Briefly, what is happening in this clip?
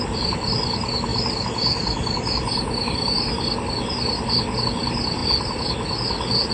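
Crickets chirping in a fast, even pulse, with a thin steady high whine behind them.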